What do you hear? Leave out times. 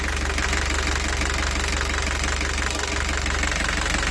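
Hyundai Mighty II truck's four-cylinder turbo diesel idling with a steady diesel clatter, heard close over the open engine bay.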